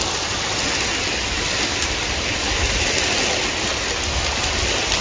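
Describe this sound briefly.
Tomahawk steak sizzling over a hot open fire: a steady hiss.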